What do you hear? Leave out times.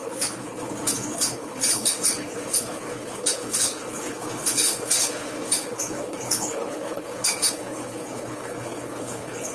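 Steady electric hum of a Bryant Plus 90i gas furnace running.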